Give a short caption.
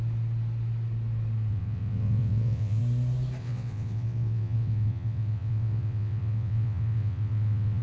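Toyota Celica GT-Four's turbocharged 3S-GTE four-cylinder engine heard from inside the cabin, pulling up through the revs and dropping back several times. Turbo flutter, the chattering surge of air at the compressor, comes as the throttle is lifted.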